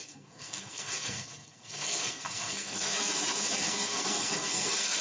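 Corn sticks crackling and rustling as they are mixed by hand with cream in a bowl; the crackle thickens and grows louder about two seconds in.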